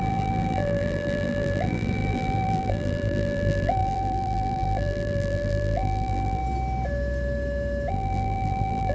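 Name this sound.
crossing alarm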